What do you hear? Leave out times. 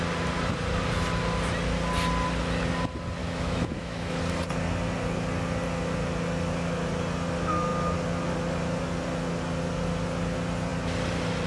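A steady mechanical hum, with two low tones held at an even pitch over a low rumble.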